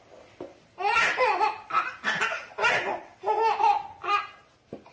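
Baby laughing in a string of repeated bursts, starting about a second in and lasting some three seconds, with a short knock just before the end.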